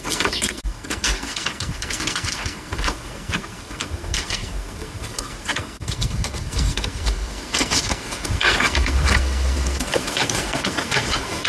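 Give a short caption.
Small clicks, taps and rustling of bamboo and wooden poles being handled and bound.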